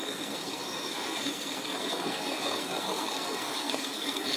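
Engine idling steadily.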